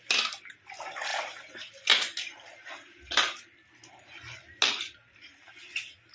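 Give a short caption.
Chopped cauliflower leaves being washed by hand in a steel pot of water: irregular splashing and sloshing of wet leaves, with now and then a metallic clink against the pot.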